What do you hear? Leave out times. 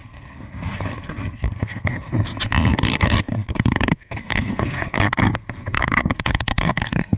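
Creek water splashing, gurgling and sloshing right at the microphone as the camera is dipped into a shallow stream, with knocks against the camera.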